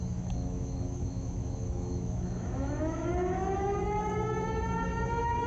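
Electromechanical Eclipse 8 and Model 2 civil-defense sirens winding up for the noon signal, over a steady low hum. About two seconds in, a rising wail begins and climbs in pitch, levelling off into a steady tone near the end.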